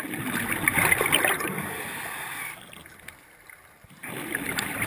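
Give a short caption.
Scuba diver breathing through a regulator underwater.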